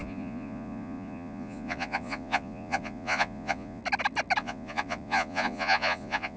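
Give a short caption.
Red-breasted nuthatch nestlings begging with loud, rapid, buzzy calls during an adult's feeding visit.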